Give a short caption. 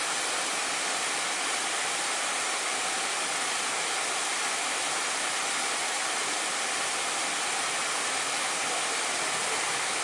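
Small tiered waterfall splashing over rocks into pools: a steady, even rush of falling water, mostly hiss with little low rumble.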